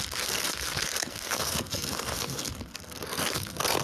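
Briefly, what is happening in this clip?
Clear plastic packaging bag crinkling and rustling in quick, crackly bursts as hands work it off a die-cast toy tractor.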